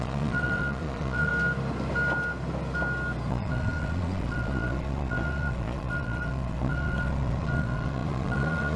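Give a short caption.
Hitachi ZX270LC-3 excavator working, its Isuzu four-cylinder turbo diesel running under hydraulic load.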